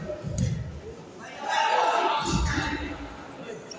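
A voice calling out, echoing in a large sports hall, with two dull low thumps, about half a second in and about two and a half seconds in.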